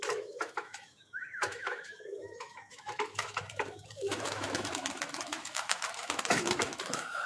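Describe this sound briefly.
Domestic pigeons cooing.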